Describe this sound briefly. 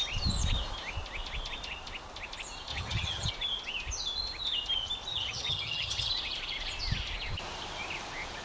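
Small songbirds chirping in repeated quick clusters of short high calls, with a few dull low thumps in between.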